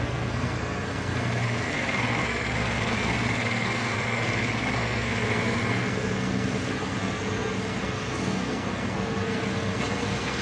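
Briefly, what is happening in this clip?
Diesel engine of a Liebherr R 964B hydraulic crawler excavator running steadily under working load.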